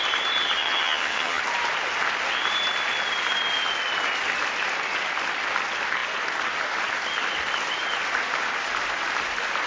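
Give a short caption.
Audience applauding steadily.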